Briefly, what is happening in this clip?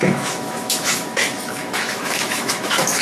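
A miniature schnauzer and a standard schnauzer puppy play-wrestling: irregular scuffling, scrabbling paws and claw taps on a wooden floor and a fabric mat.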